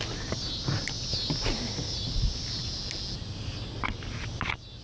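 Steady high chirring of insects such as crickets, dropping off about three and a half seconds in, with a few sharp clicks from a spinning reel being handled, the loudest about four seconds in.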